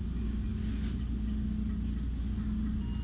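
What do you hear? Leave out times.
Steady low rumble of street traffic with a droning hum, heard through a shop window.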